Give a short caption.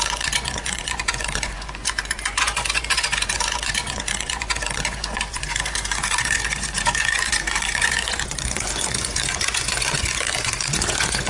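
Hand-cranked meat grinder mincing raw meat: a dense run of crunching, clicking noise as the handle is turned.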